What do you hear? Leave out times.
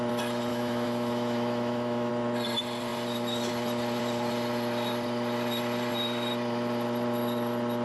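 Benchtop bandsaw running with a steady motor hum. Its blade cuts small pieces of thin wood, and the hiss of the cut comes and goes above the hum.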